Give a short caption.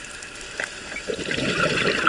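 Scuba diver breathing through a regulator underwater: a hissing inhale through the regulator alternates with a rush of exhaled bubbles, about six breath cycles in a steady rhythm.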